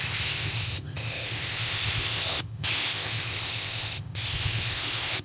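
Gravity-feed air spray gun spraying paint onto an aluminium jon-boat hull: a loud hiss in four passes of a second or so each, broken by short pauses where the trigger is let go.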